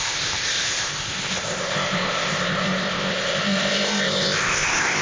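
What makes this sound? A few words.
motorcycle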